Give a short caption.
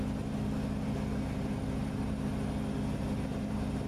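Beko front-loading washing machine in a fast spin, near 1000 rpm, with a steady loud hum and rushing noise from the drum and motor. It is spinning a badly unbalanced load.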